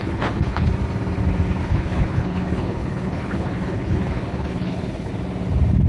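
A steady low engine drone, with a few low thumps about five and a half seconds in.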